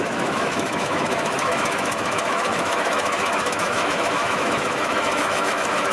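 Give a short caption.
Holt 75 crawler tractor's four-cylinder engine running under way, a rapid, steady clatter of firing beats and valve gear.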